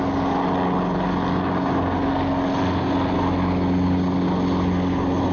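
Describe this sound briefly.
Airbus H225M Cougar twin-turboshaft helicopter hovering low, its engines and rotors running with a steady drone of several tones over a rushing noise.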